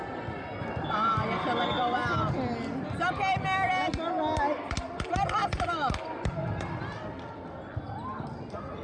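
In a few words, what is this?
volleyball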